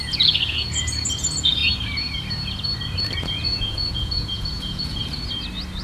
texel, duinen, in the forest
morning time in a small forest - dense atmosphere with high wind whispers and several bird sounds including seagulls
soundmap international: social ambiences/ listen to the people in & outdoor topographic field recordings